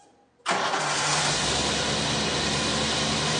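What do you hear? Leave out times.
Ford 429 (7.0 L) gas V8 in a 1994 Ford F700 truck being started.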